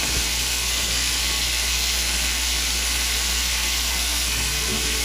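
Mixed vegetables sizzling steadily in hot canola oil in a stainless steel skillet, an even hiss.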